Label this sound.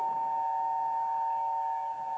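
steam whistle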